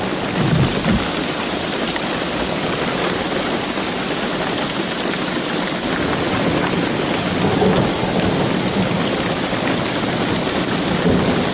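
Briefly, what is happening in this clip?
Steady rain falling.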